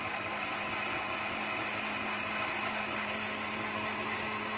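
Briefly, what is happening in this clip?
Electric mixer-grinder with a small glass chutney jar running at full speed, blending raw-mango chutney with yogurt: a steady motor whine.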